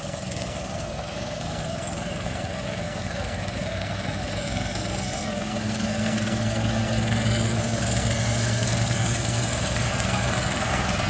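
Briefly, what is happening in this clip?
Yanmar AP4 walk-behind rice transplanter's engine running steadily while it plants, growing louder as the machine comes closer.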